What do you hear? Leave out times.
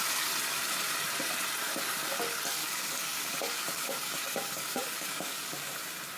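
Rice and sugar mixture sizzling as it lands in hot vegetable ghee, the sizzle fading gradually.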